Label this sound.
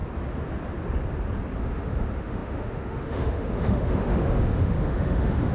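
ocean waves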